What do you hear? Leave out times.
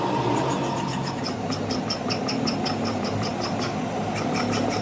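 Steady machine drone with rapid short, high scratching ticks over it for most of the stretch.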